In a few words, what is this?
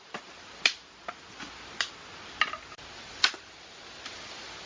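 wood knocking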